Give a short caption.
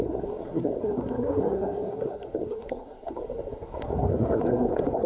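Scuba divers breathing underwater through their regulators.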